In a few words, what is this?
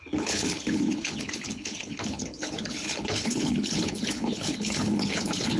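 pouring water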